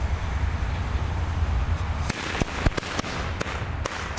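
A ground firework hisses steadily, then about halfway through it goes off in a rapid string of about seven sharp firecracker bangs, roughly three a second, over a crackling hiss.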